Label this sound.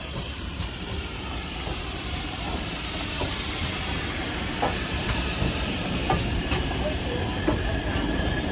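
steam locomotive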